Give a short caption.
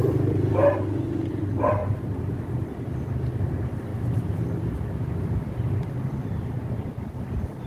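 Steady low background rumble.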